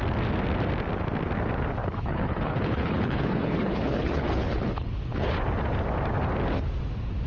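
Loud, steady wind rushing over the camera microphone during a skydive, with the hiss easing briefly twice near the end.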